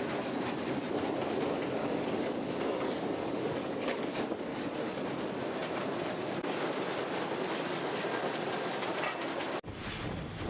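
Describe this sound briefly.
BR Standard Class 9F steam locomotive running, heard from the footplate: a loud, steady rumble of wheels, motion and wind with no clear beat.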